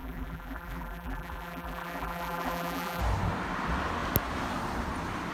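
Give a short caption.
Road traffic on a city street: several cars pass one after another, each a swell of tyre and engine noise that rises and fades.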